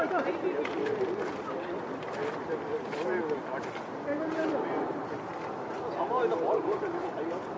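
Several people talking indistinctly at a distance, loudest at the start and again near the end, with a few faint clicks in between.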